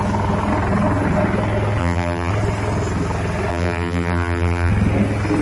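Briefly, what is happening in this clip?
Indian Air Force Dhruv Advanced Light Helicopter running with a steady, even noise throughout.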